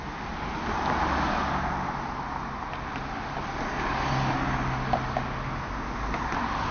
Blvd. Mariano Escobedo Ote., León Moderno, León, Gto., Mexico - Tráfico en el bulevar Mariano Escobedo.
Traffic on Mariano Escobedo Boulevard.
I made this recording on December 13th, 2021, at 5:25 p.m.
I used a Tascam DR-05X with its built-in microphones and a Tascam WS-11 windshield.
Original Recording:
Type: Stereo
Esta grabación la hice el 13 de diciembre 2021 a las 17:25 horas.